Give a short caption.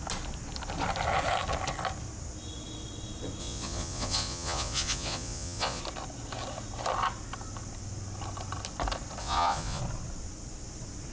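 Hard plastic parts of a toy car-transporter truck clicking, tapping and rattling as they are handled and fitted together, with half a dozen sharp clicks spread through and some rustling in between.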